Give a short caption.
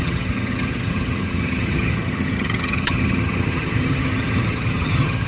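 Can-Am Outlander XMR 1000R ATV's V-twin engine running at a steady, low throttle, its pitch shifting only slightly.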